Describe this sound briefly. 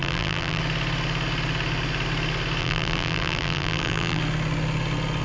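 Boat engine running at a steady pace, a constant low drone with water noise over it.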